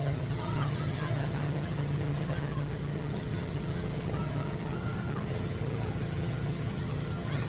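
A motor vehicle's engine running steadily nearby, a low even hum that does not change, with a crowd's chatter over it.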